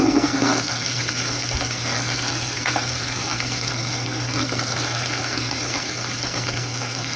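LED fidget spinner whirring steadily on its centre ball bearing as it spins freely after a finger flick, with a single click about three seconds in.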